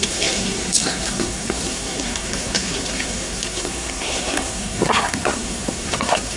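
Mouth sounds of eating cotton candy: quiet chewing with small lip and tongue clicks, then a few short sips from a mug about two-thirds of the way in.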